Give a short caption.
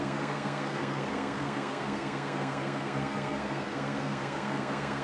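Electric fan running steadily: a constant rush of moving air with a steady low hum underneath.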